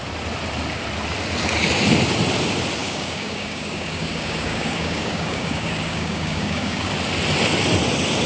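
Sea surf breaking on the shore, a steady wash of water with two louder waves, one about one and a half seconds in and another near the end.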